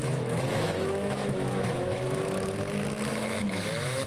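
Engines of stock compact cars revving and running under load in a demolition derby, the pitch drifting up and down, with one engine's revs falling away near the end.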